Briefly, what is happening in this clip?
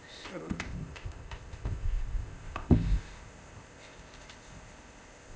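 Snooker balls clicking.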